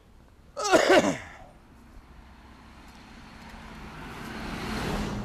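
Road vehicle approaching and passing close by, its noise swelling over about three seconds to a peak near the end, then falling away. About half a second in, a short loud vocal burst, and a cough at the very end.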